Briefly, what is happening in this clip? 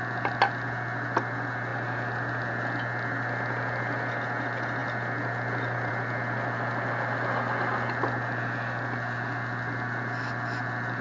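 Floor drill press running steadily with a low hum as its bit drills a pilot hole down through a metal piece. There are a few short clicks from the cut.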